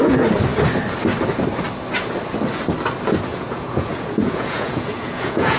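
An adult boxer and a boxer puppy playing with a plush toy on carpet: scattered soft knocks and scuffles of paws and mouthing, with a few low rough sounds near the start. A steady low hum comes in near the end.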